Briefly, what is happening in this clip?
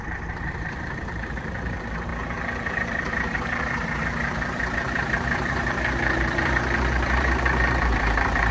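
Cold start of a 1982 Mercedes-Benz 300 SD's turbocharged five-cylinder diesel: a faint hum.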